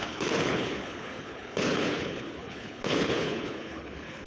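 Aerial firework shells bursting overhead: four sharp bangs, about one every second and a half, each followed by a rolling echo that fades away.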